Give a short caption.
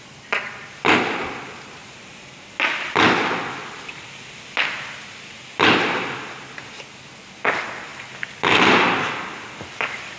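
Profi Line 8.16 20-shot firework battery with a red Falling Leaves effect, sold as a low-noise effect, firing its tubes one after another.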